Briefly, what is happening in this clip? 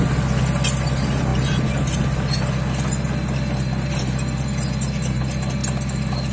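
Komatsu D20P crawler dozer working: its diesel engine runs steadily under the clatter of the steel tracks.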